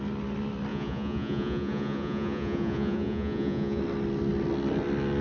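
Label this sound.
motorcycle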